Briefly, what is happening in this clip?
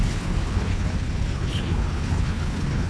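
Busy city street traffic: cars, taxis and motorbikes driving past close by, their engines running steadily.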